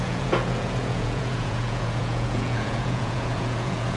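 Steady background hum and hiss of an indoor room, with one short click about half a second in.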